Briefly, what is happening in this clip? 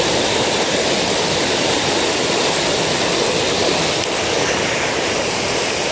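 Steady rushing of a shallow river running over rapids.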